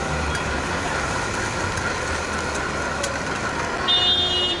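Steady noise of a busy roadside food stall with traffic going by. A vehicle horn sounds briefly about four seconds in.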